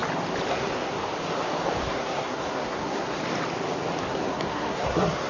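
Small waves lapping against a wooden boat's hull, a steady wash of water with a few faint knocks.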